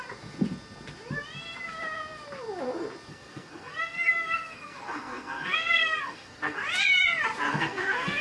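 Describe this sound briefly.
A domestic cat meowing repeatedly while play-fighting with puppies.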